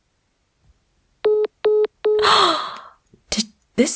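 A phone's call-ended tone: three short, identical beeps about half a second apart, the sign that the other party has hung up. It is followed by a breathy sigh and a short click near the end.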